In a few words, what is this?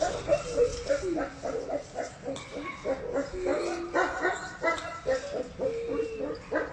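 dog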